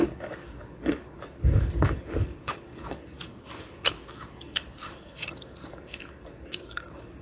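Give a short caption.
A person chewing crunchy gingerbread cookies, with many small, sharp crunches coming in clusters.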